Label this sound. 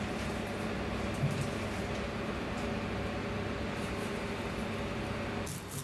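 kitchen sounds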